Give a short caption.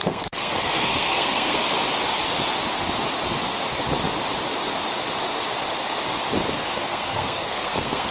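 Pacific Ocean surf washing and breaking on the beach, a steady rushing wash of waves with wind buffeting the microphone.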